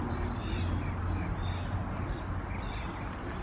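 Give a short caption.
Insects trilling on one steady high note, with scattered short chirps a little lower and a low background rumble.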